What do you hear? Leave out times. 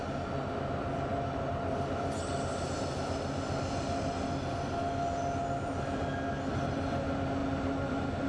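Two diesel locomotives, a TEM7 and a ChME3, running with a steady engine drone that grows louder as they approach.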